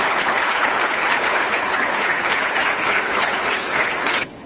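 Audience applauding, a dense, even clapping that cuts off suddenly near the end.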